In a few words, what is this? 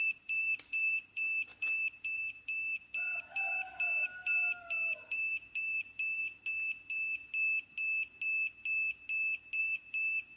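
buzzer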